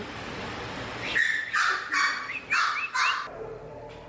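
A dog barking about five times in quick succession, starting about a second in, the last barks rising in pitch at their ends.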